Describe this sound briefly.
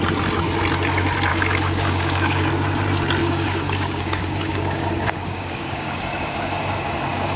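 Boat's sterndrive engine idling steadily on a garden-hose flushing attachment, fresh water spraying and splashing onto the pavement around the outdrive.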